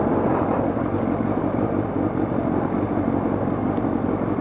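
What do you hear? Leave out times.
Motorcycle engine running steadily, heard from on the bike with wind noise.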